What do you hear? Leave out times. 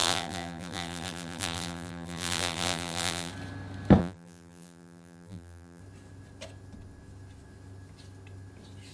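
Plastic cling film crinkling as it is peeled off a glass bowl of dough.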